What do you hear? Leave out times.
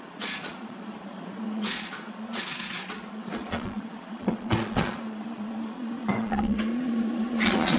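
MIG welder tack-welding thin muffler sheet steel at low amps and high wire speed: a string of short bursts of arc crackle with pauses between, a few of them held longer, over a steady low hum. Short tacks like these keep the thin metal from burning through.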